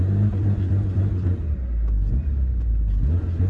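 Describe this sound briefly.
Tofaş Doğan SLX engine and exhaust heard from inside the cabin while driving: a steady low running sound.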